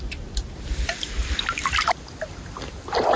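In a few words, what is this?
water and footsteps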